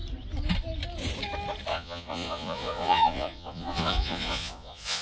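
Chickens clucking in short calls, with a few scratchy strokes of a straw hand broom near the end.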